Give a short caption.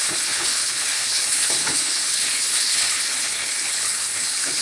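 Pongal (cooked rice and moong dal) being stirred with a wooden spatula through a ghee tempering in a frying pan on a gas flame: a steady sizzle with scattered soft scrapes and knocks of the spatula against the pan.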